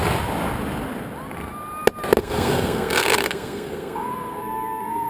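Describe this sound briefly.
Aerial fireworks display.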